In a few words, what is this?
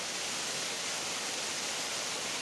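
stream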